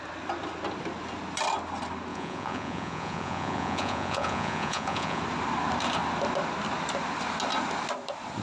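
Scattered metallic clicks and knocks from hands handling the cap of a truck's LNG filling receptacle and its metal grab rail, the loudest knock about one and a half seconds in, over a steady low hum.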